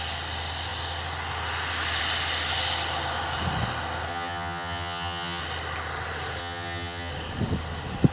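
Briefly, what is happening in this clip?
Case IH Magnum 335 tractor's six-cylinder diesel running steadily under load while pulling a seed drill through the field.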